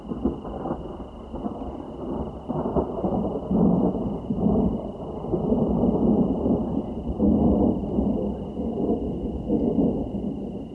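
Rolling thunder: a long low rumble that builds up, swells several times, and eases off near the end.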